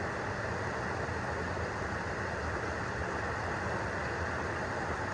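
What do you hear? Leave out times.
Steady rush of river water pouring down a small rocky waterfall and foaming at its foot.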